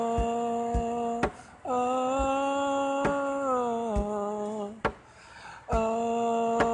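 A man singing long held notes without clear words, pausing twice for breath, while knocking a steady beat with his knuckles on a hard surface, roughly one knock every three-quarters of a second.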